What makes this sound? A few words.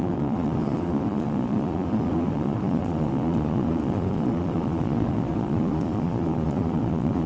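car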